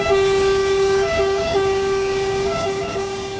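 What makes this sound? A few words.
siren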